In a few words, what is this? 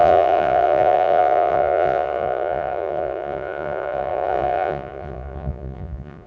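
steam whistle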